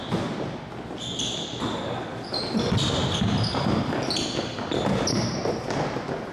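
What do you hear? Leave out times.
A basketball dribbling and sneakers squeaking on a hardwood court, with many short, high squeaks scattered among the thumps of the ball.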